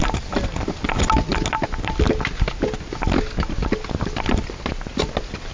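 Handheld camera being carried while walking: irregular clicks and knocks of handling noise mixed with footsteps on gritty concrete, with faint voices in the background.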